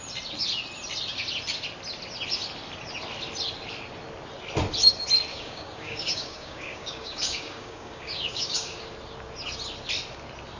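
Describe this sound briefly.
Common starling (Sturnus vulgaris) singing.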